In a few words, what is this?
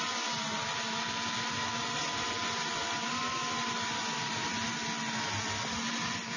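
angle grinder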